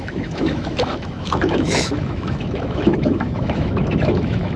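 Wind buffeting the microphone and small waves lapping against a small aluminium boat's hull, with scattered light knocks and clicks throughout and a brief hiss about two seconds in.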